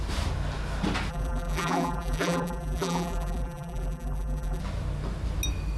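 Footsteps on a staircase, about one step every half second, stopping roughly three seconds in. Near the end a few high, bell-like chiming notes ring out.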